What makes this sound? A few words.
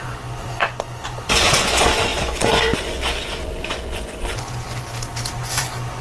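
taps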